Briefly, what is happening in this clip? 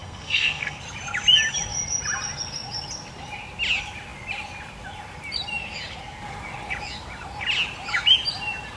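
Wild birds calling in a forest, many short chirps and whistles throughout.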